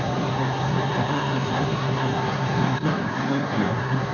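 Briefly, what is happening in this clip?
Vintage two-stroke snowmobile engines running under way through deep snow, the engine note wavering up and down now and then with the throttle.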